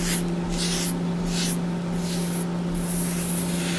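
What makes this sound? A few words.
paintbrush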